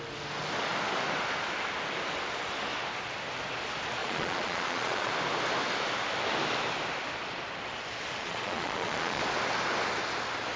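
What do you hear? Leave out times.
Lake Superior waves washing onto a sandy beach, with wind.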